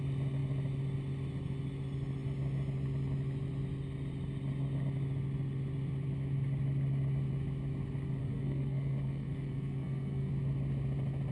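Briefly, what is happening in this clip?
Robinson R44 Raven II helicopter in flight, heard from inside the cabin.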